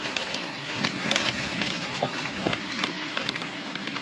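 Brown paper bag crinkling and rustling close up as a patty is unwrapped from it and eaten, a scatter of small crackles, busiest about a second in.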